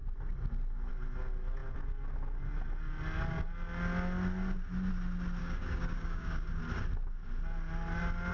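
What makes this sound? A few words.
car engine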